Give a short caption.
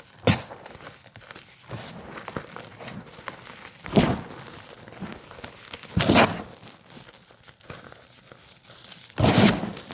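Blocks of gym chalk crushed by hand into loose powder.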